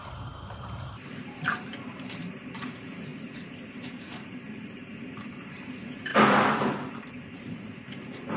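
Hands swishing and lifting chopped spinach in a plastic basin of water, with light splashes and drips. There is a louder splash about six and a half seconds in.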